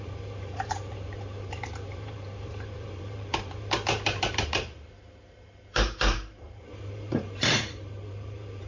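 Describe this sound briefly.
A ladle scraping and knocking against a large stainless steel pot as thick, hot chilli relish is scooped out and poured through a funnel into a glass jar, with scattered clinks and wet pouring sounds.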